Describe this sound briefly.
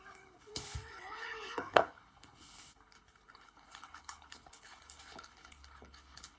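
Domestic cats meowing for food.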